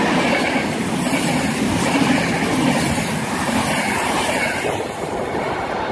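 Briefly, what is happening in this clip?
Electric Intercity passenger train, an E402A locomotive with its coaches, running through a station at speed close by: a loud steady rolling rush of wheels on rail.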